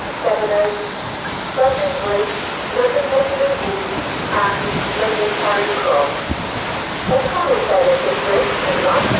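A person talking indistinctly, heard over a steady hiss.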